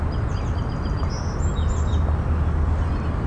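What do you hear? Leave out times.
Outdoor ambience: a steady low rumble.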